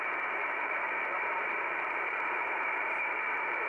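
Icom IC-R8500 communications receiver in upper-sideband mode playing a steady hiss of shortwave band noise, with no signal heard on the frequency. The hiss is narrow and muffled, with no high end above the receiver's sideband filter.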